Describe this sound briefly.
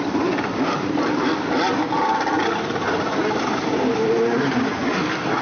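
Stand-up jet ski engine running at varying throttle while the craft carves tight turns, its pitch wavering up and down over a steady rush of noise.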